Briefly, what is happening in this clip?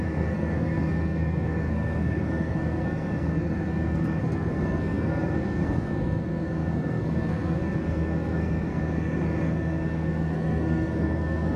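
Airbus A321 jet engines running steadily during the climb after takeoff, heard inside the cabin beside the engine: a constant roar with several steady humming tones over it.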